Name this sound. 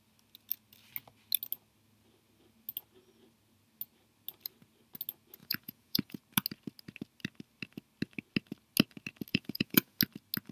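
computer mouse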